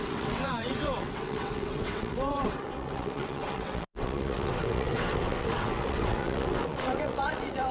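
Pedal rail bike's steel wheels rolling along railway track: a steady rumble with a constant hum and some clacking from the rails. It cuts out for an instant a little over three and a half seconds in and then carries on, with a few short voice-like cries over it.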